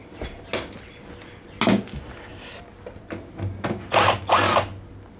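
Cordless drill-driver whirring in two short runs about three and a half seconds in, undoing a top-cover screw on a washing machine, after a few light clicks and a sharp knock.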